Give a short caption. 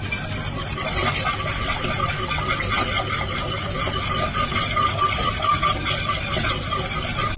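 Wire whisk beating béchamel sauce (milk whisked into a butter and flour roux) in a stainless steel pot, a fast continuous scraping and ticking of the wires against the pot; the whisking is kept fast so the sauce does not go lumpy.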